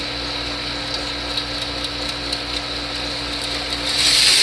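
Model roller coaster running: a steady small-motor hum with faint regular ticking, then the train rattles along the track past the microphone, rising to a loud rush near the end.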